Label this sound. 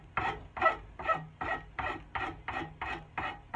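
rasp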